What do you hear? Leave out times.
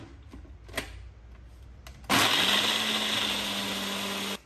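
Two sharp knocks.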